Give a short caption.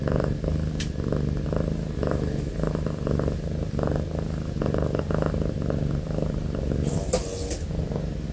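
Domestic cat purring steadily, close to the microphone.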